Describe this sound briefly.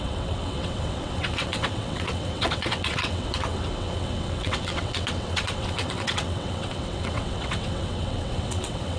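Typing on a computer keyboard.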